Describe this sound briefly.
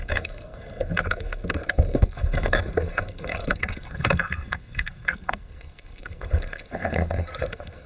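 Underwater noise of a speared mullet being handled on a speargun shaft.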